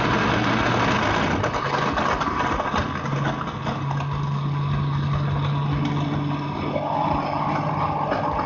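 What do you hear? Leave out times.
Electric jug blender running at full speed, blending mango and peach pieces with milk.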